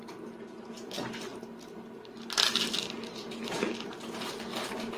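A young child biting into a piece of crusty baguette dipped in stew: a short crunch about two and a half seconds in, against quiet room tone.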